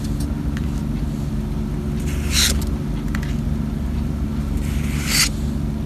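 Pokémon trading cards being slid one at a time off a stack in the hand: three short papery swishes, at the start, near the middle and near the end, over a steady low background hum.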